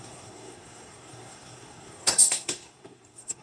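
Kitchen utensils clinking against a cooking pan: a quick cluster of sharp clatters about two seconds in, then a few lighter clicks.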